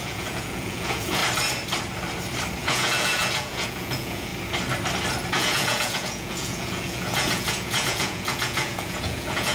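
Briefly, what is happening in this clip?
LiuGong 915E hydraulic excavator's diesel engine running steadily.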